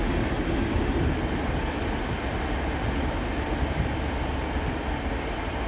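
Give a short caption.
Two-car Class 158 diesel multiple unit running past on the station tracks.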